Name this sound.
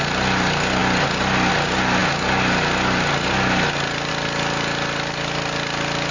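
pressure washer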